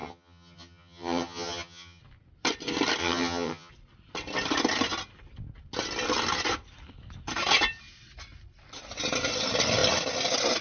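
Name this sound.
scraping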